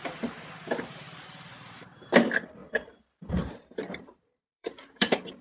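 A series of separate knocks and clicks of plastic and metal parts as the drain valve and drain motor assembly of a top-load washing machine are worked loose and pulled out by hand, after a fading rustle at the start.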